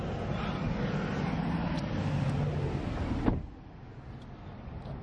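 Car running, with road and engine noise heard inside the cabin. It cuts off abruptly with a short knock about three seconds in, leaving a quieter background.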